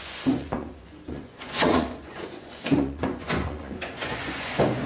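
Cardboard box being opened and handled on a table: a series of sudden scrapes and knocks of cardboard flaps, the loudest about two seconds in.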